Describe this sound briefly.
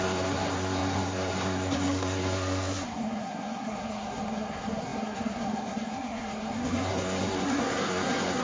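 Denford Micromill 2000 CNC milling machine cutting acrylic stock with an end mill: a loud, steady motor hum with several steady tones.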